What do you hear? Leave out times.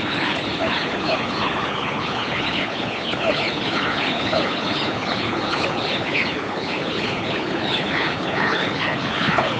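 Many small birds chirping and calling at once in a dense, continuous chorus.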